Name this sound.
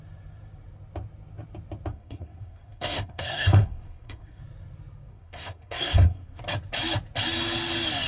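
drill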